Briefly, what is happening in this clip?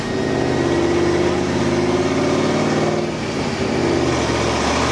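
V8 car on a chassis dyno making a full-throttle pull with its exhaust cutouts open.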